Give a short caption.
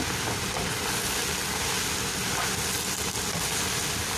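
Sliced squash and ridge gourd sizzling in hot canola oil in a non-stick frying pan, a steady hiss, while a spatula stirs them with a couple of light clicks against the pan.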